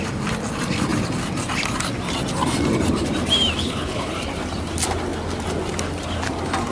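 Footsteps of people and English bulldogs walking on pavement: scattered light clicks over a steady low rumble. One short bird chirp comes about halfway through.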